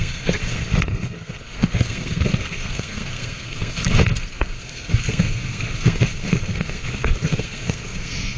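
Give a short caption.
Mountain bike descending fast on a dirt trail strewn with dry leaves: a constant rumble of wind on the microphone and tyres rolling over the ground, broken by sharp clicks and knocks as the bike rattles over bumps.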